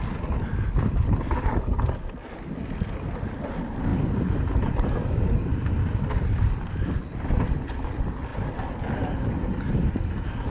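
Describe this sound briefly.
Mountain bike ridden fast down a forest singletrack: wind buffeting the camera microphone over the rumble and rattle of tyres and bike, with a few sharp knocks as it hits bumps.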